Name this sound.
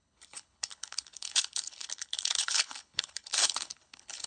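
card pack wrapper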